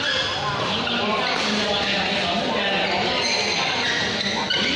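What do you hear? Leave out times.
Badminton doubles rally in a large echoing hall.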